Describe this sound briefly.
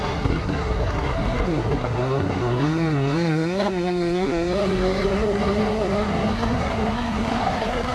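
GM Ecotec four-cylinder engine of a dirt-track midget race car heard from the cockpit at racing speed, its pitch climbing on the straights and falling into the turns over several laps.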